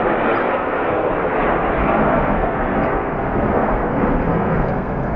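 A pair of military combat jets flying past: a loud, steady jet roar that grows deeper toward the end as they fly away.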